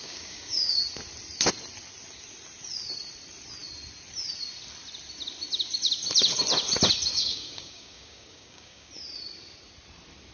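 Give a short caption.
A songbird repeating a short, high chirp that slides downward, again and again with pauses.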